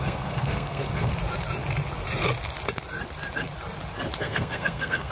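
Semolina roti frying in oil on a hot iron tawa: a steady sizzle with scattered crackles and pops, thickest in the second half.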